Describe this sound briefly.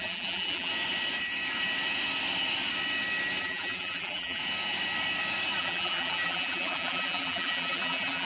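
Jet airliner turbine noise: a loud, steady rush with a constant whine of several held tones.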